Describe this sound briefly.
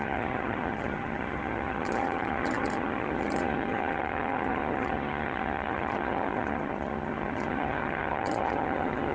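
Jet engines of a wide-body cargo plane running at high power: a loud, steady rumble with a held whining tone over it.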